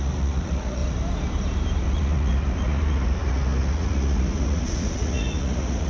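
Small truck driving through deep floodwater: a steady, loud rumble of engine and rushing water.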